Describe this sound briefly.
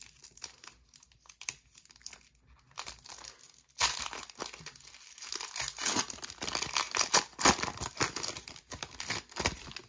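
Foil-plastic wrapper of a Donruss football trading-card pack crinkling and being torn open by hand, in uneven bursts of crackle with quieter pauses between them.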